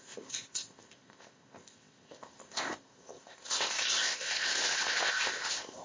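Aluminium foil crinkling under a hand for about two seconds in the second half, after a few faint clicks while she chews.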